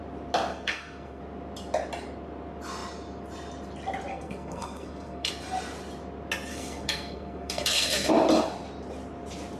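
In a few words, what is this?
dishes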